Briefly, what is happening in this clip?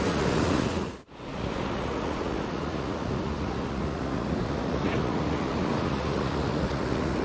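Ocean surf breaking and washing up a stony beach, a steady rushing that swells as waves break.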